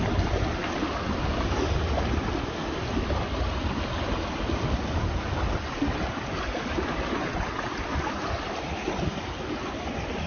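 Shallow river water rushing and churning over rocks and around a log, a steady flowing rush.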